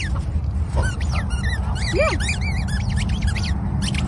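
Squeaky ball toy squeaking over and over as a dog chews it in its mouth, in quick, high-pitched squeaks of rising and falling pitch.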